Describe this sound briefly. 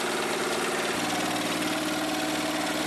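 MC2700 portable petrol generator's engine running steadily, loaded by a plugged-in electric fan heater.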